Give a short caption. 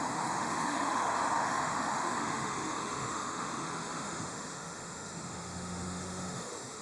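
A road vehicle driving past.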